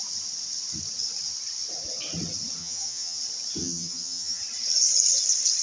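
A steady high-pitched insect-like trill, like a cricket chorus. It dips low at first and swells back about five seconds in, with a few soft low thuds.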